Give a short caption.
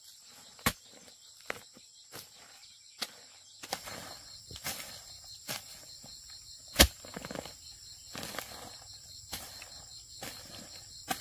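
A steady high insect chorus of crickets or cicadas.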